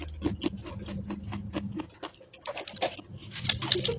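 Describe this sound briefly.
Crisp peyek teri (fried rice-flour anchovy crackers) crunching and snapping in a rapid, irregular run of sharp crackles, as the brittle crackers are handled and broken apart by hand.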